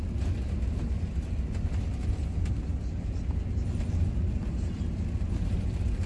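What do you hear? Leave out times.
Intercity bus under way, heard from inside the cabin: a steady low rumble of engine and road noise.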